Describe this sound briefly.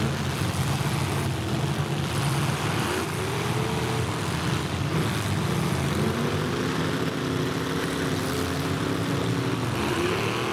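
Several demolition derby cars' engines revving up and down together, their pitch repeatedly rising and falling.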